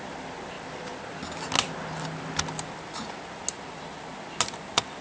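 A handful of short, sharp clicks and ticks, the loudest about one and a half seconds in, over a faint steady hum.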